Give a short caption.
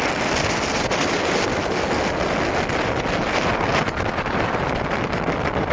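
Strong storm wind rushing steadily and buffeting the microphone.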